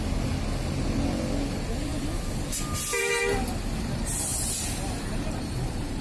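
Bus horn giving one short toot about three seconds in, over the steady low rumble of bus engines. A brief hiss of air follows about a second later.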